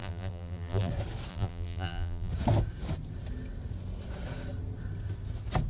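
Hands shoving a carpeted JL Audio Stealthbox subwoofer enclosure against the car's trunk panel, giving scattered knocks and scrapes over a steady low hum; the loudest knocks come about halfway through and near the end. The box is being forced onto its mounting bolts and will not line up with them.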